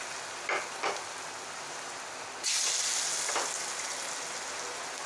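Lentil-batter vadas deep-frying in hot oil in a kadai, sizzling steadily. About two and a half seconds in, a fresh vada is dropped into the oil and the sizzle flares up suddenly, then slowly settles. Two short clicks come about a second in.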